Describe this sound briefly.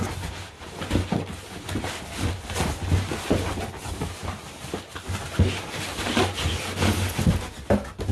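Cardboard box and packaging being handled right up against the microphone.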